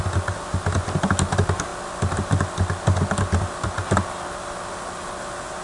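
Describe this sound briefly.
Typing on a computer keyboard.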